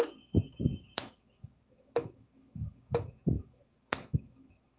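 Solid-state electric fence charger firing about once a second, each pulse a sharp snap, while a screwdriver shorts its output terminal. Softer low thumps come between the snaps.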